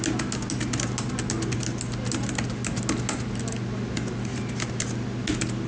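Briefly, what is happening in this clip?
Typing on a keyboard.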